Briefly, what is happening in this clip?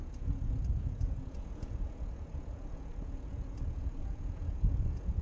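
Bicycle rolling along a paved sidewalk, heard from a handlebar-mounted action camera: a steady low, gusty rumble of tyre and wind noise on the microphone.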